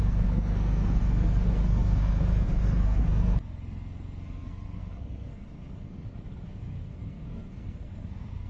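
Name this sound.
vehicle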